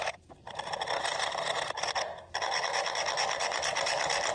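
Homemade carbide scraper scraping back crushed azurite stone inlay set in CA glue on wood: a gritty rasping in three strokes with short breaks between, the last stroke a rapid rattling scrape.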